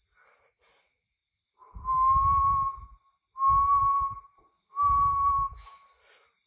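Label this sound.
whistling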